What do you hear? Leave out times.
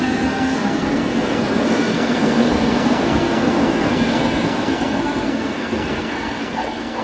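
Two coupled Belgian MS80 electric multiple units pulling away.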